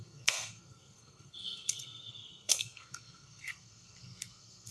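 An egg cracked open with a knife over a stainless steel bowl: a sharp crack about half a second in, a second one a couple of seconds later, then a few lighter clicks of shell and blade.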